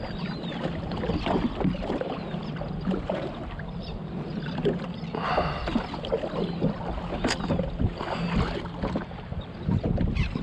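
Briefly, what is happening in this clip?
Small waves slapping and splashing against the hull of a drifting jet ski in irregular short knocks, over a low steady hum.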